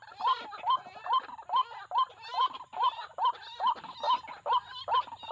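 White-breasted waterhen calling, a fast, regular string of short, hooked "kruak" notes, about two and a half a second without a break.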